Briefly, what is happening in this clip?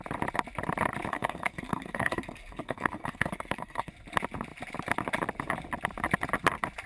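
Muffled underwater noise picked up through a GoPro's waterproof housing while swimming: rough water rush with many irregular clicks and knocks.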